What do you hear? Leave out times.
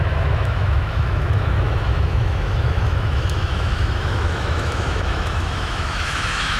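Airbus A320's twin IAE V2500 turbofans at takeoff power through the takeoff roll, liftoff and climb-out.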